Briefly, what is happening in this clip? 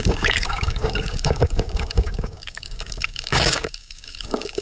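Underwater water noise picked up by a GoPro.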